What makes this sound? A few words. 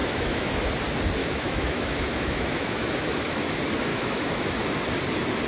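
waterfall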